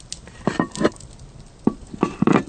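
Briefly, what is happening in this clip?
Liquid poured into a glass, its pitch rising steadily as the glass fills, after a shorter, fainter pour.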